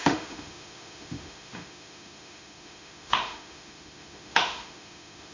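Knife slicing a peeled banana on a plastic cutting board: about half a dozen sharp taps as the blade cuts through and meets the board, slow and unevenly spaced.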